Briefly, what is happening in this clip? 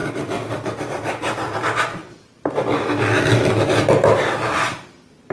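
Hand sanding on the painted wooden tabletop: an abrasive scrubbed back and forth over the planks in three spells.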